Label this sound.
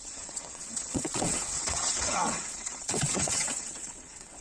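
demolition work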